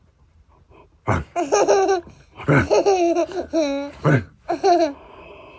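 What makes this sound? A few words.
child laughter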